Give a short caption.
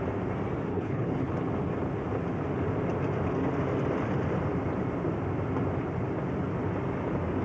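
Steady engine and tyre noise inside a moving car's cabin, driving on a hail-covered road.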